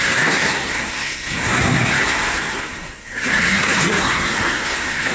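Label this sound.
sea waves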